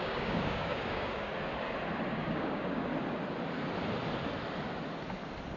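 Small waves breaking and washing onto a sandy beach in a steady rush of surf.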